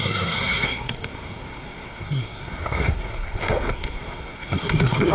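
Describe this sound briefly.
Underwater gurgling of a scuba diver's exhaled bubbles.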